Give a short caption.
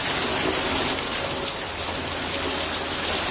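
Steady rain falling on leafy plants, a constant hiss dotted with many close individual drops ticking.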